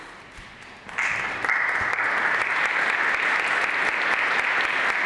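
Audience applauding, starting about a second in and cutting off suddenly at the end.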